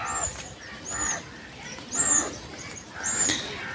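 A bird calling over and over: short, high notes repeated about once or twice a second, with fainter lower chirps between them.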